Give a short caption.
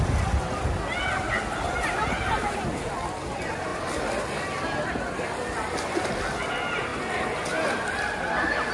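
Spectators' scattered shouts and calls over a steady wash of crowd noise and splashing pool water.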